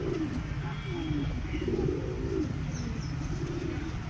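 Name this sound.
dove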